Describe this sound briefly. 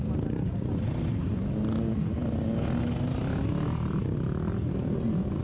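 Motorcycle engines running and revving during stunt riding, the pitch rising now and then as the throttle opens, with voices mixed in.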